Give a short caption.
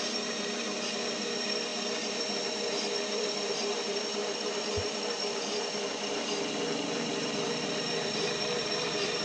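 A small metal lathe running with its tool cutting an aluminum wheel spacer: a steady motor and gear whine over the hiss of the cut.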